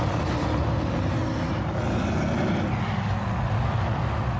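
Brown bear roaring: one long, low, rasping roar held without a break.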